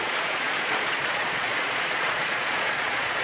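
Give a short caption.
Waterfall water pouring into a granite pool, a steady rushing hiss.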